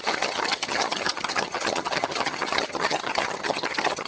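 Crowd applauding, with dense, fast clapping.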